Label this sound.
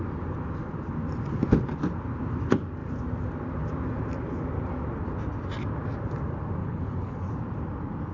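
car door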